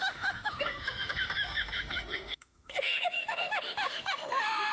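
Laughter: a quick run of rhythmic giggling that cuts off abruptly about two and a half seconds in, then more laughing that ends in a long held high squeal.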